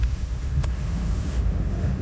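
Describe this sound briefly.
Steady low rumble of a car heard from inside its cabin while moving slowly in traffic.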